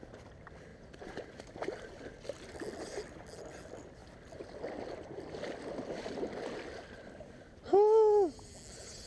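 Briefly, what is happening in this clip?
River water and handling noise while a hooked steelhead is fought on a spinning rod and reel.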